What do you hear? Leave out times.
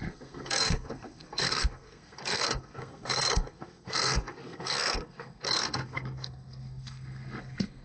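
Socket ratchet wrench clicking as it backs a half-inch nut off a bolt on a Craftsman T240 mower deck.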